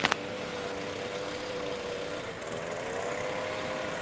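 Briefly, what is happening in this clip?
Steady background road traffic.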